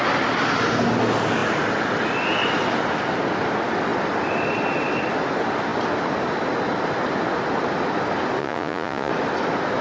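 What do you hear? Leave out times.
Steady outdoor rushing noise, with two pairs of short, high whistled chirps.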